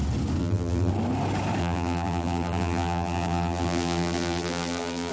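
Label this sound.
car engine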